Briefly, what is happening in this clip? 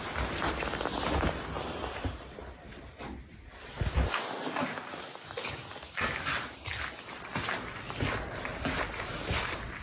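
Footsteps crunching over rubble, grit and broken plaster on a concrete floor, an irregular run of steps.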